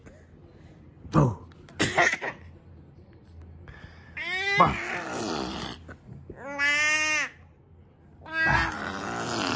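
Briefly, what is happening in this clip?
A baby laughing and squealing in about five short, breathy bursts with short pauses between them.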